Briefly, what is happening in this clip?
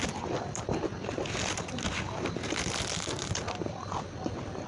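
Close-miked crunching of a crisp, crumbly snack being chewed and picked up by hand.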